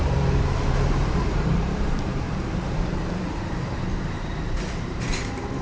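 Street traffic, a steady low rumble of motor vehicle engines on the road close by, with two short hissing noises about five seconds in.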